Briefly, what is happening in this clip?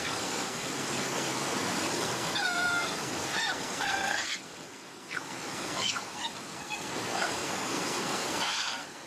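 Heavy rain hissing steadily while parrots call in it.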